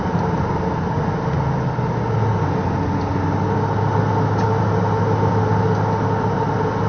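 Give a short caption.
Bus diesel engine and air compressor heard from inside the bus, the engine pitch rising and falling as it pulls away and eases off, with a steady whine throughout.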